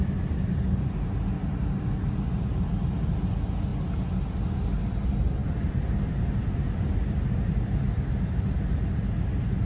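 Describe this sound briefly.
Steady low rumble of a car driving at road speed, with its engine and tyre noise heard from inside the cabin.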